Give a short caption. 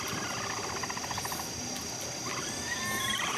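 A herd of capybaras calling together in a chorus.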